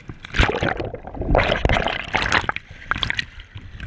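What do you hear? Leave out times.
Kayak paddle blades dipping and splashing in the water close by, with water dripping and spattering off the paddle and arm.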